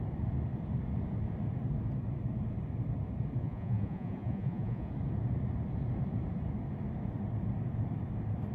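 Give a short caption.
Tohoku Shinkansen bullet train running at speed, heard from inside the passenger cabin: a steady, unbroken low rumble of the train in motion.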